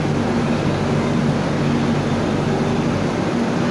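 WCAM-3 electric locomotive standing with its pantograph up, running with a steady whine over a low hum and an even hiss.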